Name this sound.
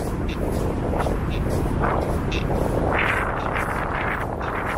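footsteps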